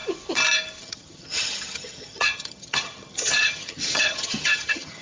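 Dishes and cutlery clinking: about a dozen sharp, irregularly spaced clinks with a short ring.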